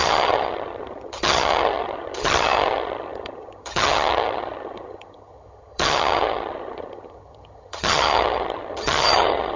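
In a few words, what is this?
pistol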